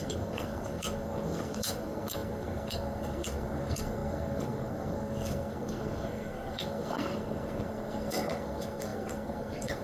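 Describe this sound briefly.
Close-miked chewing and mouth sounds.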